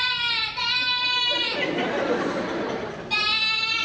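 An actor's high, held vocal squeal, a deliberate nonsense noise for the 'Ball of Noise' theatre game, slightly wavering in pitch. It sounds twice: a long call of nearly two seconds at the start, a rougher noisy stretch, then a shorter call near the end.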